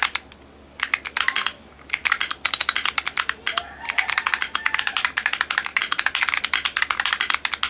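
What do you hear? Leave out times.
Continuous typing on a mechanical keyboard with Kailh BOX Arctic Fox click-bar clicky switches, in a modded Keychron Q1 with a polycarbonate plate and PBT keycaps: a dense stream of crisp clicks.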